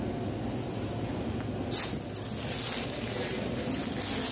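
Thin plastic carry-out bag rustling and crinkling as it is handled, starting sharply about two seconds in and continuing in irregular crackles, over a steady low hum.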